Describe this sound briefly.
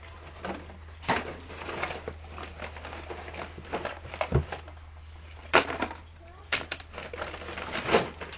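Plastic bottles and containers being pulled out of a woven plastic sack and sorted by hand: a quick, irregular run of sharp clicks, clatters and crinkling rustles.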